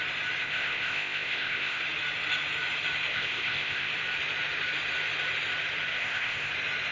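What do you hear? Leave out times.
Model trains running on a layout: a steady whirring, rolling noise of motors and wheels on the track, with a thin steady whine and a couple of faint clicks.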